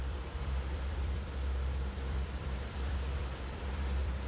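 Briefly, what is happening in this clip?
Mercury Pro XS 115 four-stroke outboard running at speed, with hull and water rushing.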